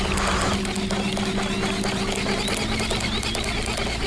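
Birds chirping in a quick repeated series over a steady low hum, with scattered light clicks.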